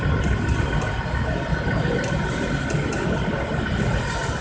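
Steady background din of a busy exhibition hall: a low rumble with a faint steady hum and a few faint clicks.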